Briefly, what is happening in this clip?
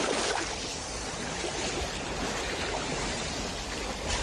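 Sea water splashing and washing.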